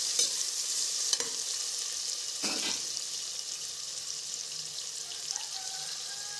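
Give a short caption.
Sliced onions sizzling in hot oil in a pressure cooker, frying toward golden.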